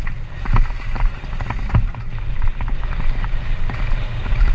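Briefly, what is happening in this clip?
Orange Alpine 160 full-suspension mountain bike on a fast downhill run: wind buffeting the helmet-mounted microphone in a steady low rumble, over the noise of tyres rolling on gravel and dirt, with frequent irregular knocks and rattles from the bike over rough ground.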